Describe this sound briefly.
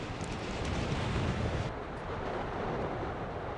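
Steady rushing noise of an erupting lava fissure mixed with wind on the microphone.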